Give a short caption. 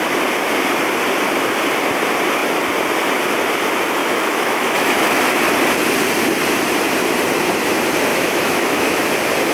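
The Wildcat River in flood after heavy rain, its brown whitewater pouring over the Jackson Falls cascades in a steady, dense rush.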